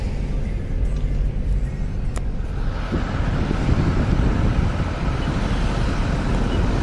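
Car driving on a paved road, heard from inside the cabin: a steady engine and tyre rumble, with the road hiss growing fuller about two and a half seconds in. A single sharp click comes just before that.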